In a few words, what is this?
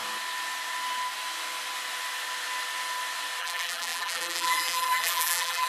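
workshop machinery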